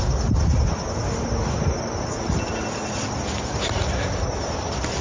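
Dull thuds and scuffs from two people sparring on grass, with footwork and punches; the strongest thud comes about half a second in and a sharper knock near the end. Insects chirr steadily in the background.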